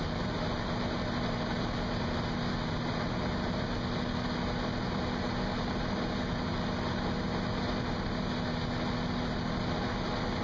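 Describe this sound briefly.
Cirrus SR22's 310 hp Continental IO-550 six-cylinder engine and propeller droning steadily, heard inside the cockpit on final approach.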